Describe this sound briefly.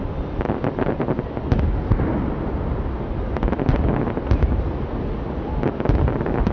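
Large aerial fireworks display: a continuous low rumble of shells bursting.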